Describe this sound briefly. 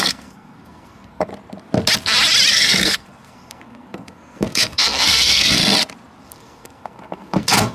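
A power driver running in short bursts as it backs screws out of an RV water heater's mounting frame.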